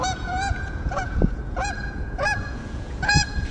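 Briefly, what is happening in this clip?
Geese honking.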